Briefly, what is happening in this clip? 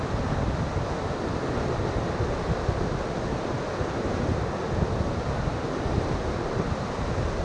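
Whitewater rapids rushing steadily over a rocky drop, with gusts of wind buffeting the microphone.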